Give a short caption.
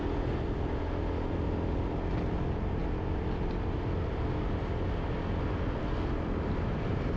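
Motorbike engine running under way.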